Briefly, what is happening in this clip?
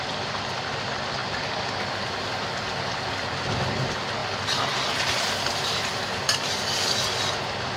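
Thick coconut-milk chicken curry simmering in a steel wok over a gas burner, a steady bubbling hiss.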